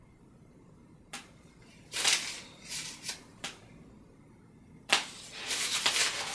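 Painting tools handled at an oil painter's palette, heard as a few sharp clicks and short, hissy scraping or rubbing strokes in two spells.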